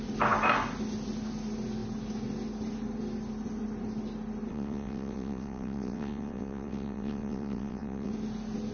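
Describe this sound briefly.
A steady electrical hum, like a running kitchen appliance, goes on throughout.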